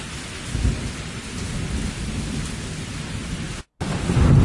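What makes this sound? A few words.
thunderstorm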